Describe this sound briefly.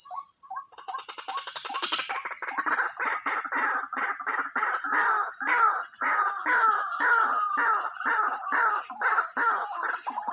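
White-breasted waterhen calls.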